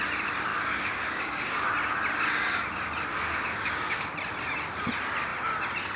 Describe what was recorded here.
Walking on the river Seine bank, we disturbed a huge crows and jackdaws group.